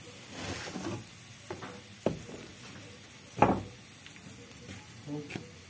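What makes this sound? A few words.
frying food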